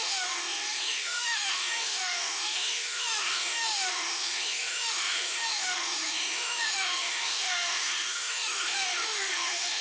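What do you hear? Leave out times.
Several F2C team-race control-line model aircraft engines, small 2.5 cc diesels, running flat out together as a high, steady whine. Each engine's pitch rises and falls in waves as its model circles the pilots.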